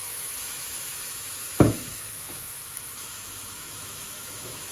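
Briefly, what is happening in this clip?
Watery garlic-ginger paste sizzling in a hot pan of chopped onions, loudest as it goes in and slowly dying down.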